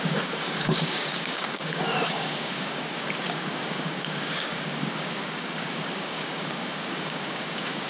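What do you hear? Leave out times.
Scattered sharp clicks and a short rustle from a baitcasting rod and reel being worked among dry reeds, over a steady background hiss.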